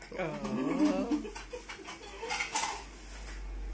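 A short wavering vocal sound in the first second or so, then scattered clinks of dishes and cutlery being handled, the sharpest nearly three seconds in.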